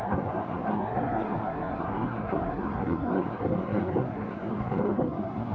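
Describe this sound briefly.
Mine-train roller coaster running along its track: a steady rumble with irregular knocks and rattles from the cars.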